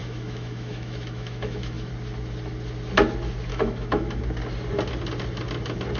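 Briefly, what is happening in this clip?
A plastic costume armor piece being handled and rubbed with a paper towel.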